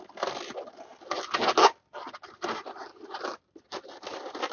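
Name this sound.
balloon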